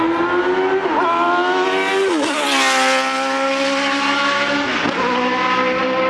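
Formula 1600 single-seater race cars accelerating hard on track. The engine note climbs and drops sharply at each upshift, about a second and a half apart. A car passes close about two and a half seconds in, and more upshifts follow.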